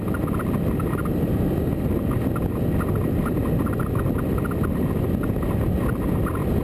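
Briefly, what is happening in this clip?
Motorcycle on the move: a loud, steady rush of wind on the microphone mixed with engine and road noise, unbroken throughout.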